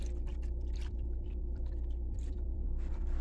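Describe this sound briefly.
Liquid clear gelatin poured over gelatin cubes in a plastic mould, with soft, irregular wet splashing and trickling over a steady low hum.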